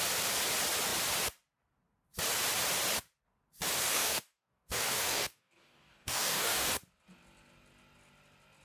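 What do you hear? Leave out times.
Compressed air blasting out of a Clarke Shhhh compressor's tank fitting in nine sharp-edged hissing releases, the later ones shorter and closer together.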